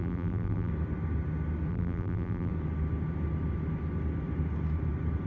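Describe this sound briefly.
Airbus A320 cabin noise in the climb: a steady deep rumble of engines and airflow, with a steady whine over it.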